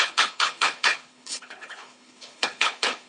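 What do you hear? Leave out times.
Sharp knocks and taps on the hardwood table frame as its joints are fitted: a few scattered strikes.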